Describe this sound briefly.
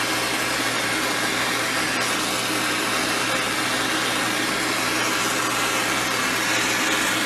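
Steady rushing hiss of lit glassworking torch flames, with a low steady hum underneath.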